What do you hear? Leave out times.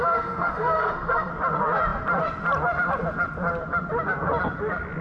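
A steady chorus of goose-like honking calls.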